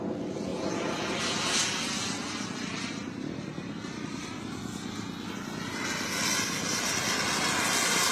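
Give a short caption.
The jet engine of a radio-controlled scale F-16 model, heard as a continuous rushing whine that swells and fades as the model flies past, with a hollow, sweeping rise and fall in pitch.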